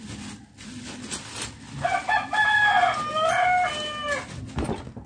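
A rooster crowing loudly once, one long crow of about two and a half seconds starting about two seconds in. Before it come a few knocks and rattles.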